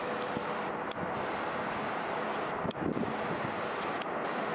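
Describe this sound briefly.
R42 subway train standing at an elevated platform.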